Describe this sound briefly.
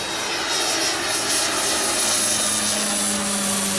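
Grob G 520T Egrett-2's single turboprop engine and propeller in a low flypast.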